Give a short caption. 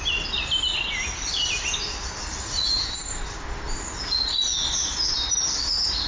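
Several songbirds singing in a mixed chorus of chirps and trills.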